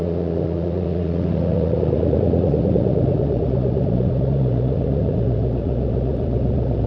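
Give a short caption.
A 2009 Ford Mustang GT's 4.6-litre SOHC V8 idling steadily.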